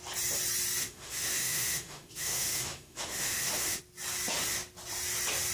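Aerosol spray can hissing in a series of short bursts, about one a second with brief pauses between, as it is sprayed onto steel stand legs.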